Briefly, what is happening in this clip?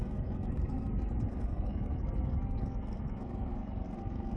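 Suzuki Boulevard C50's V-twin running through Cobra Streetrod slip-on exhausts, heard close to the back of the bike, pulling up through the gears. The pitch climbs.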